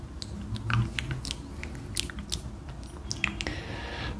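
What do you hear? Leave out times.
Close-miked ASMR mouth sounds.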